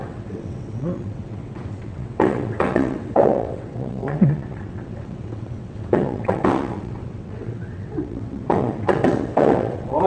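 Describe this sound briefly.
Fencing sabres clashing and tapping.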